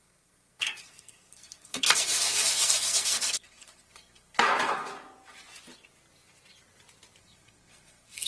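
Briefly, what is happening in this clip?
Sheet-metal burner tray of a Coleman propane stove being handled and scrubbed by hand: scattered knocks and clatter with stretches of rubbing.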